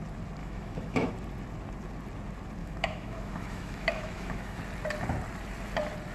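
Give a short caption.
Wooden spoon stirring fried chicken pieces and vegetables in a pot.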